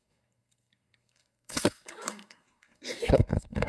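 A sharp smack as a toy slingshot is fired, a little under two seconds in, followed by a short voiced exclamation, then a louder jumble of knocks about a second later.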